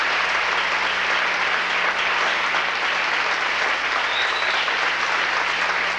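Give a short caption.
Theatre audience applauding steadily, with a few brief calls heard over the clapping.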